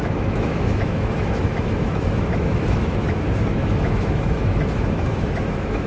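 Road and engine noise heard inside the cab of a class C motorhome at highway speed: a steady low rumble.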